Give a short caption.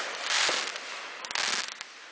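Aerial consumer fireworks bursting overhead in quick, irregular succession, with sharp bangs and crackle.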